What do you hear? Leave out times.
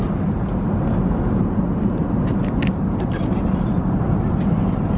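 Steady low cabin noise of an Airbus A380, with a few small clicks and rustles from the seat's tray table and seat-back pocket being handled.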